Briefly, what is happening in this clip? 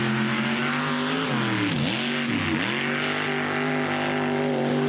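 Mega truck engines revving hard at full throttle on a dirt course.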